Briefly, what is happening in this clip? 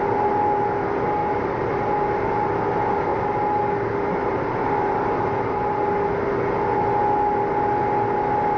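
Steady machine drone with a constant hum, unchanging in level and pitch throughout.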